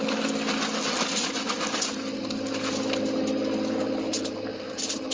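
Mesquite wood chips tumbling onto aluminium foil and being stirred by hand: dry chips rattling and foil crinkling, with a few sharp clicks, over a steady low hum.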